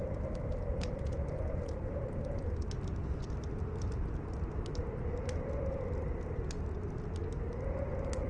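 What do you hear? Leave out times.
Campfire crackling with frequent sharp pops, under a howling wind whose whistling pitch wavers slowly up and down over a steady low rush.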